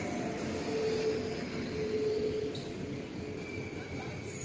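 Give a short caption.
Express passenger train's coaches rolling past close by as it comes into the station.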